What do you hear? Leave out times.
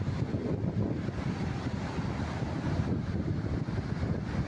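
Surf breaking and washing up a beach in a steady, unbroken rush, with wind buffeting the microphone underneath.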